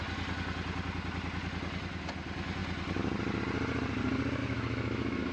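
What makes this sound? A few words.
motorcycle engine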